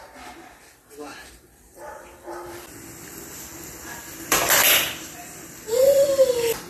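A toddler's play sounds: faint vocal sounds, then a loud clatter of small household objects about four and a half seconds in, a short voice call that rises and falls in pitch, and light knocks near the end.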